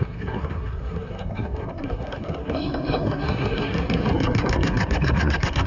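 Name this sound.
boat engine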